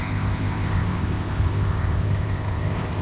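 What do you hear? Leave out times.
Steady rumble of road traffic.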